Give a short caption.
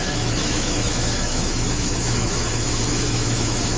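SMF600 PVC pulverizer running steadily: a constant loud machine whir with a low hum under a high hiss.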